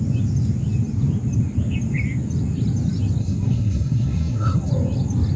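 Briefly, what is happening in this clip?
Outdoor park ambience.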